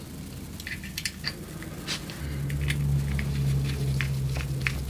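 Small scattered clicks and taps of fingers fitting together the casing and connector of a DJI Air Unit. A low steady hum comes in about two seconds in and stops shortly before the end.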